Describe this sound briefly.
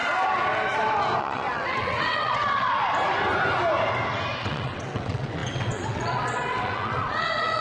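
Basketball game in a gymnasium: the ball bouncing on the hardwood court amid indistinct calls and shouts from players, coaches and spectators, echoing in the large hall, with scattered sharp knocks throughout.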